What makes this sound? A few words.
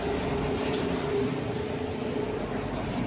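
vehicle engine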